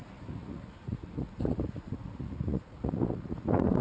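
Wind buffeting the microphone in uneven low gusts, loudest near the end.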